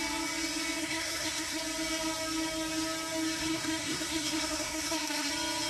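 DJI Mini 2 quadcopter hovering, its motors and propellers making a steady buzzing whine.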